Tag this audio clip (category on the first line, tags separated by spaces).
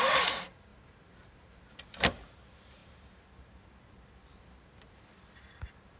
Sound effects > Other mechanisms, engines, machines
35mm screen books records images collection plastic library film archive enlarge reader scanner documents optical light microfilm microscopic newspapers research reading